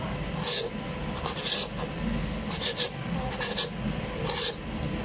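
Large kitchen knife cutting into a firm peeled green papaya held in the hand, shredding it in the Thai chop-and-shave way: a crisp, hissy slicing stroke about once a second, sometimes two close together.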